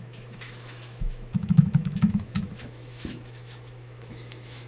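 Computer keyboard typing and clicking, with a quick run of keystrokes about one and a half seconds in, over a low steady hum.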